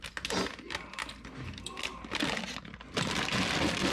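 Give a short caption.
Kitchen tap running into a stainless-steel sink while crabapples are rinsed in a plastic zip-top bag.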